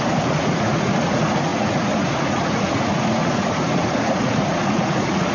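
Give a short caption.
Steady rushing of stream water, an even hiss.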